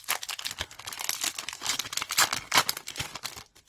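Foil wrapper of a trading card booster pack crinkling and tearing as it is opened by hand, a dense crackle that stops suddenly about three and a half seconds in.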